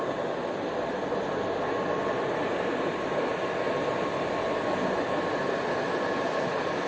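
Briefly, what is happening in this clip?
EPE foam sheet extrusion line running: a steady machinery drone with a thin, constant whine.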